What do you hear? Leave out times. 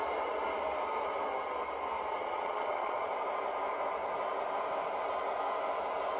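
Lenz V60 O-gauge model diesel locomotive running slowly along the layout track pulling a goods wagon: a steady whirring, rattling running noise.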